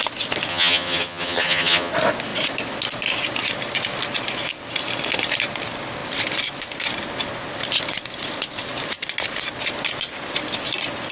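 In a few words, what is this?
plastic toy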